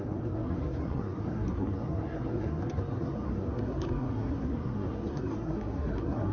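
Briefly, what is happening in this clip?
Steady airliner cabin noise in flight: an even, low rush of engines and airflow, with a few faint light clicks.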